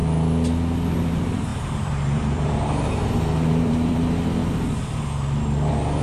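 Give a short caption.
Straight-piped Peterbilt 389 diesel engine pulling hard through repeated gear changes, heard from inside the cab.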